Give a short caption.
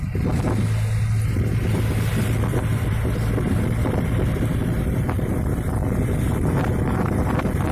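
Wind buffeting the microphone from a moving vehicle, over the steady rumble of the vehicle and its road noise.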